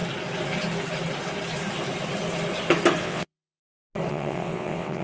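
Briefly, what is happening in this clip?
Chicken curry bubbling as it simmers in a pan, over a steady mechanical hum.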